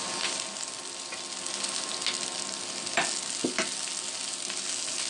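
Chopped green capsicum, onion and garlic sizzling in hot oil in a frying pan while being stirred, with a steady hiss and a few sharp clicks.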